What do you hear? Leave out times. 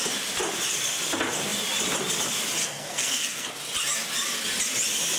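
Two radio-controlled monster trucks launching off the line and racing side by side on a concrete floor.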